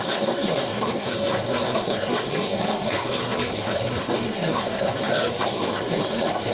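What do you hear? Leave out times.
Aquarium aeration and filters bubbling: a steady, fine, watery bubbling and trickling with small crackles throughout.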